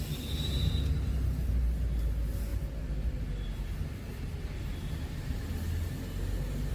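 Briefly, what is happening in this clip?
Steady low rumble of a car's engine and tyres, heard from inside the cabin while driving along a town street.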